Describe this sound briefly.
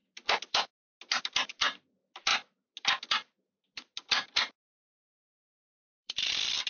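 Magnetic balls clicking and snapping together as strips and sheets of them are pressed into place, in quick clusters of sharp clicks.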